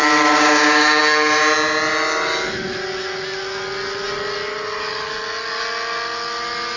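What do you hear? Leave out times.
Two OS 46 AX two-stroke glow engines on a twin-engine RC racer running at full throttle as the model is hand-launched. The drone fades as it climbs away.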